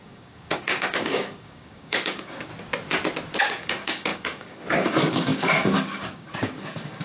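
A Schipperke dog moving about, making irregular bursts of sharp clicks and scuffling that start about half a second in, with a dense run of quick clicks in the middle.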